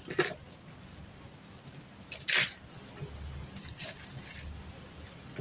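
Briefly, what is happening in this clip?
Metal costume-jewellery chain clinking faintly as hands untangle a necklace.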